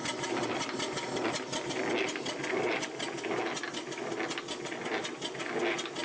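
Scratch-built four-cylinder slide-valve model steam engine running on compressed air, its exhaust beating in a fast, even rhythm. Each turn gives four exhaust beats, two of them so close together that it sounds like three.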